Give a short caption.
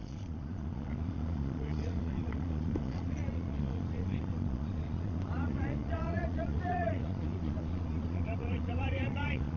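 A steady low machine-like hum runs throughout, with players' voices calling out now and then on the field.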